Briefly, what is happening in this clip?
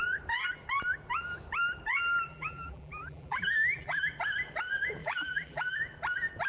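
Rapid coyote yipping.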